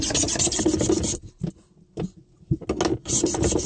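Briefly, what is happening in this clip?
A hand tool rasping into a beech plane body with rapid back-and-forth strokes as the escapement is cut.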